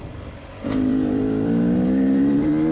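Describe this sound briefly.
Beta RR 300 single-cylinder two-stroke engine revving in about ten bursts of throttle, the pitch climbing under some of them and dropping back between.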